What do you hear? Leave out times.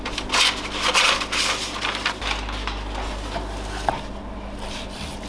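A long slicing knife sawing through smoked brisket and scraping on an end-grain wooden chopping board, in short strokes that come in irregular clusters with pauses between.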